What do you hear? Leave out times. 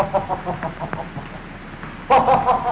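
A man laughing: three bouts of quick "ha-ha-ha" pulses, each trailing off, over the hiss of an old film soundtrack.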